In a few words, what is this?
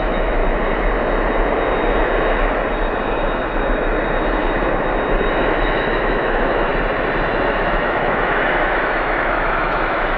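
jet engine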